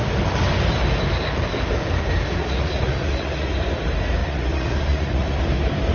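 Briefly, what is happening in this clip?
Autorack freight cars of a CSX train rolling past at speed.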